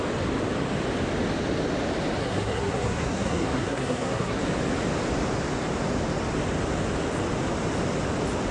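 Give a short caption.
A swollen, muddy mountain river in high water, rushing through rocky rapids: a steady, loud wash of water noise.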